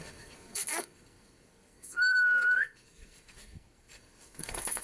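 A single short whistled note about two seconds in, held steady and lifting slightly at the end. A brief rustle comes before it, and a run of quick breathy noises comes near the end.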